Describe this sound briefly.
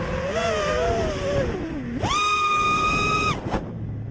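FPV quadcopter's electric motors and propellers whining, the pitch following the throttle.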